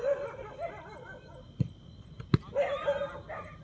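Footballers shouting on the pitch, with two sharp thuds of the ball being kicked, about two seconds in and again half a second later. A steady high whine runs underneath.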